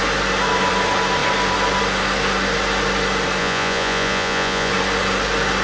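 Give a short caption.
2004 Honda Civic's 1.7-litre four-cylinder engine running steadily at a struggling idle. The EGR valve is stuck open: the scan tool shows about 3.8 mm of lift with zero commanded, and the engine is running rich.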